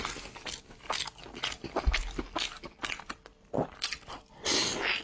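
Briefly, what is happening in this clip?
A person eating roast chicken close to the microphone: bites and chewing in a quick, uneven run of clicks.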